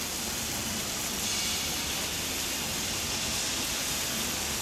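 High-pressure water jet spraying onto the steel honeycomb tubes and electrode frame of an electrostatic precipitator, a steady hiss of water.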